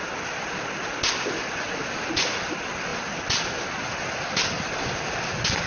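.22LR rifle firing five sharp shots, about one a second, over the steady hiss of rain.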